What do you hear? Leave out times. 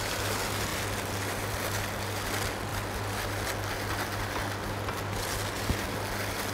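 Steady room background.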